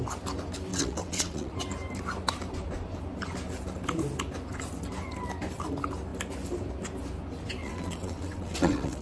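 Close-up eating sounds of a person chewing a mouthful of rice and chicken curry with wet mouth clicks and smacks, and fingers mixing rice on a banana leaf. There is a louder click about eight and a half seconds in, over a steady low hum.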